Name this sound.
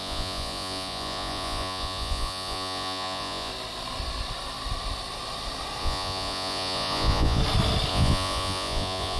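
drone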